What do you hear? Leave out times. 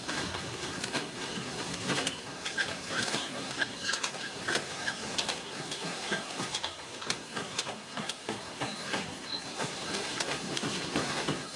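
Clatter of a hinge packing line: a packing machine running while steel concealed cabinet hinges clink and rattle as they are handled, a dense stream of clicks and knocks over a steady rush.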